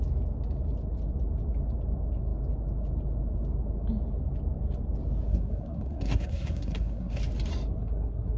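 A person biting into and chewing a mouthful of burrito, with faint wet mouth clicks, over a steady low rumble. Two short crinkling bursts from the foil wrapper come near the end.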